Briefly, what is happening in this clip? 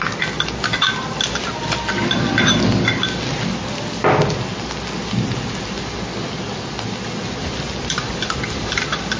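Chopped garlic and ginger sizzling in hot oil in a non-stick kadai, a steady hiss.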